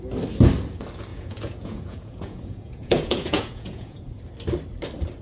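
A few sharp knocks and metallic clatters from a metal hand truck and a padded, strapped fridge being handled and shifted. The loudest knock comes about half a second in, and another cluster follows a few seconds later.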